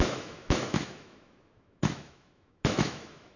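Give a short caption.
A 100-shot firework cake firing shot after shot.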